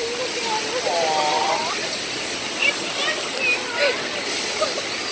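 Log flume water rushing steadily, with a child's crying and whimpering rising over it about a second in.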